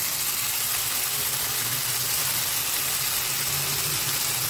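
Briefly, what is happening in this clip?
Skewered paneer, capsicum, onion and tomato frying in a little oil in a nonstick pan: a steady, even sizzle.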